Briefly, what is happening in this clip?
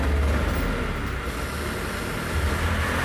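Hino Dutro crane truck's diesel engine running, its speed stepping up and down while it powers the hydraulic crane lifting a concrete utility pole.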